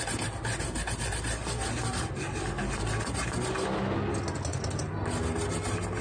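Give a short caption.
Small brush scrubbing a graphics card's circuit board, a continuous scratchy rubbing as corrosion from water damage is cleaned off the components.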